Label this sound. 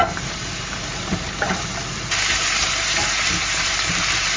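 frying food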